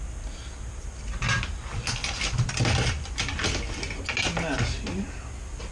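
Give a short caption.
Small tools and objects handled on a workbench.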